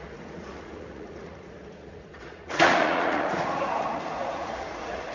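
A skateboard smacks down hard on concrete about two and a half seconds in, then its wheels roll on across the smooth concrete floor, the rumble fading away while the garage echoes it. The board is rolling riderless after a missed freestyle trick, with a smaller click near the end.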